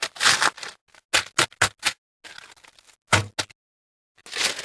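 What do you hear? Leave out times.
Aluminium foil crinkling and crackling as it is folded and crimped tightly around a rack of pork ribs. A few separate sharp snaps come first.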